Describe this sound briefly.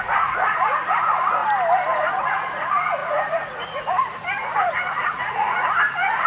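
A pack of coyotes yipping and howling together, many wavering, overlapping calls at once, running on without a break.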